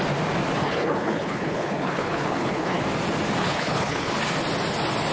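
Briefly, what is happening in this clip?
Steady rushing roar of a large open fire.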